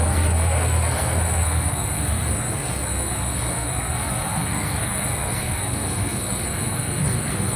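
Steady high-pitched insect chorus over a background hiss, with a low rumble in the first two seconds that then fades.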